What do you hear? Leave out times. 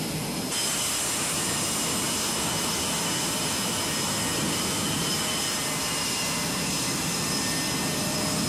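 Jet engines running on an aircraft carrier flight deck: a steady loud noise with a constant high whine.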